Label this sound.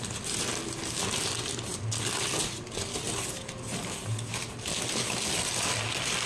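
paper wrapper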